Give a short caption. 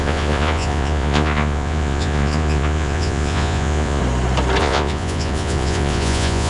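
Kubota KH-040 mini excavator's diesel engine running steadily while its bucket digs and pushes into a brush pile, with branches cracking and snapping throughout.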